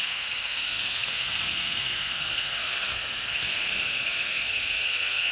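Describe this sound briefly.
Steady rain falling, an even hiss with no distinct drops or knocks standing out.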